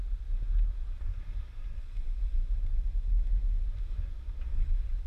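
Wind buffeting the microphone of a skier's body-worn camera while skiing downhill, a steady, gusting low rumble.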